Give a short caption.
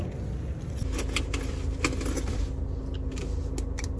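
Small clicks and rustles of handling inside a car, over a steady low hum.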